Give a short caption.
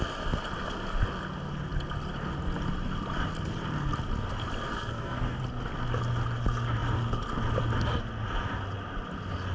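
River water rushing and lapping around a float on the river, with wind buffeting the action camera's microphone.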